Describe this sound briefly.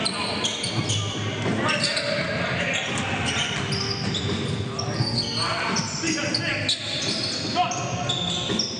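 Live basketball game sound in a large gym: a basketball dribbled on the hardwood floor, sneakers squeaking in short sharp chirps, and players' voices calling out.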